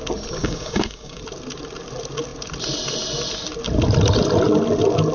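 Underwater bubbling recorded through a camera housing. There is a sharp click about a second in and a short hiss about two and a half seconds in, then louder low bubbling and gurgling to the end.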